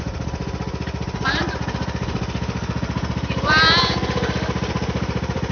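John Deere lawn tractor engine running steadily with a fast, even chugging pulse.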